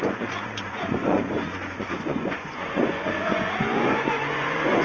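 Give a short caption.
Rally car engine running hard on a gravel road, heard inside the cabin, its note stepping up and down through gear changes over steady tyre and gravel noise.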